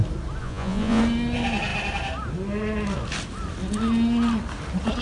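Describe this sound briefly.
Farm animals bleating.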